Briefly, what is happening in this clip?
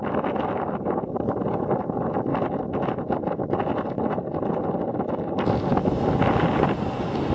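Ocean surf washing over a rocky shore, with wind rushing on the microphone.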